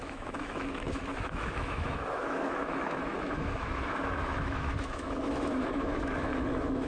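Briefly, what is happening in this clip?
Wind buffeting the camera microphone and mountain bike tyres rolling over a dry dirt trail on a downhill run, with knocks and rattles from the bike over bumps.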